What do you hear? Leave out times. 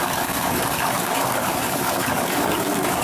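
Steady rushing and splashing of water in an aquarium seal pool, with short pitched voice-like sounds now and then.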